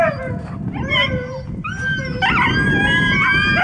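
Alaskan malamutes crying out in short yips and whines, then several howling together from a little past halfway, with a low rushing noise underneath.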